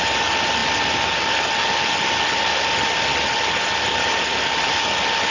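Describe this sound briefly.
Steady static hiss with a thin constant tone, noise on an online call's audio line while the student's voice is not coming through.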